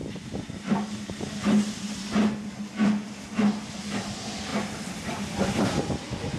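Steam locomotive chuffing slowly, about one and a half exhaust beats a second from about half a second in, over a steady hiss of steam.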